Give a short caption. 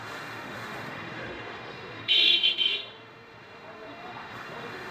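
Vehicle horn honking over street noise and voices.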